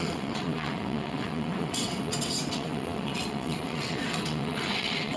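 Light clicks, taps and rustling from kitchen items being handled at a countertop blender, with a sharper tick near the end.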